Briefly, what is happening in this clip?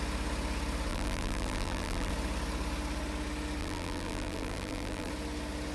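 Richpeace high-speed multi-needle quilting machine running, its rows of needles stitching straight lines.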